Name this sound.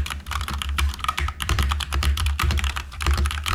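mechanical keyboard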